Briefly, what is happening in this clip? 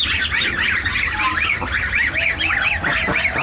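A pen of young waterfowl, Pekin ducklings and goslings, peeping rapidly and continuously in high, thin calls.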